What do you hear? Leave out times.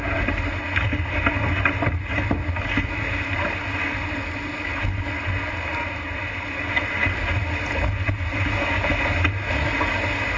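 Wind buffeting the microphone and water rushing past the hull of a sailboat heeled hard under sail in rough water, a steady heavy rumble with occasional knocks from waves and spray.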